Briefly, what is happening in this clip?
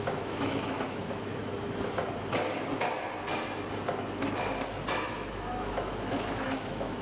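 Liquid/jelly packaging machine running: a steady mechanical clatter of knocks and clicks.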